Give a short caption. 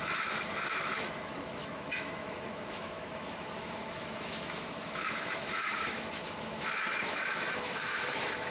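Hoisting rope rasping through a pulley while a steel conveyor rack is lifted, in short irregular scraping bursts over a steady hum.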